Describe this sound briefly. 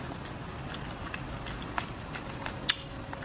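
Close-miked mouth sounds of a man eating braised crucian carp: wet chewing and lip smacks in quick, irregular bursts of sharp clicks.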